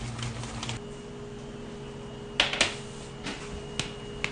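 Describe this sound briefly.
A few sharp clicks and light knocks.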